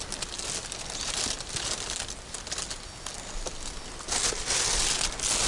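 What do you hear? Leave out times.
Thin plastic bag crinkling while a freshly cut mushroom is handled over it and put in.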